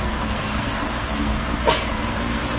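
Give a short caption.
Steady hum and hiss of a running ventilation fan.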